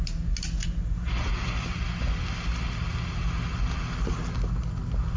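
A flint spark igniter is struck a few times, sharp clicks, and then an exothermic welding charge of powder and copper catches with a sudden hiss. The hiss slowly fades over several seconds as the charge burns down in the mould, welding the copper cable to the ground rod. Wind rumbles on the microphone throughout.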